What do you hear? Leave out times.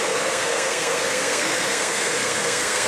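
O-gauge model trains running on three-rail track: a steady noise of wheels rolling on the rails.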